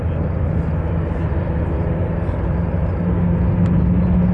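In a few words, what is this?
jet engine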